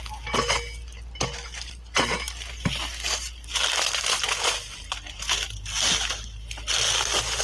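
Dry corn leaves and stalks rustling and crunching as someone walks through a dried cornfield. The sound comes in irregular bursts with light clicks, loudest twice, about halfway through and near the end.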